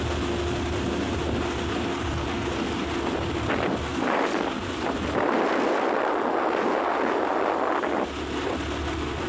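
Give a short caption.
Wind rushing over the microphone of a moving motorcycle, with the engine running steadily underneath.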